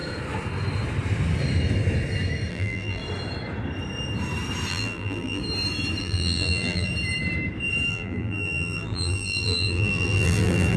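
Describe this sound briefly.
Freight train of hopper cars rolling slowly past, wheels squealing in thin, steady high-pitched tones that come and go over a continuous rumble and clatter of wheels on rail.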